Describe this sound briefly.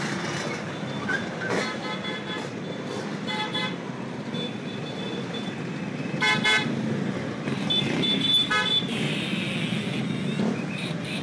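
A procession of Vespa scooters riding past with their engines running.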